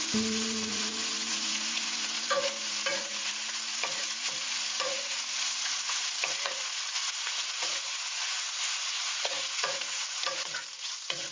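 Rice, egg and cup noodles sizzling in a nonstick frying pan as they are stir-fried, with wooden spatulas scraping and tapping against the pan from about two and a half seconds in.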